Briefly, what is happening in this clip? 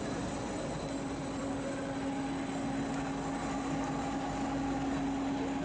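SBB RABe 523 Stadler FLIRT electric multiple unit moving past close along the platform, with steady running noise.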